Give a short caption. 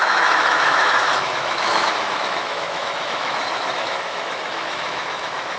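A 1985 Mack R model tow truck's diesel engine running steadily.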